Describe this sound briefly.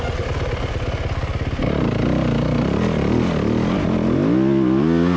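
Yamaha YZ450F four-stroke single-cylinder dirt bike engine under way, revving up and down repeatedly as the throttle is worked.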